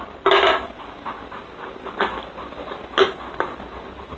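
Slime handled in the hands alongside its plastic tub and lid: a few short, sharp pops and clicks. The first, about half a second in, is a little longer; the others come sharp and single.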